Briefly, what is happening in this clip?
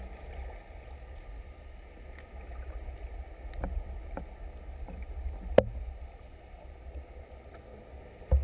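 Muffled underwater water noise picked up by a submerged camera.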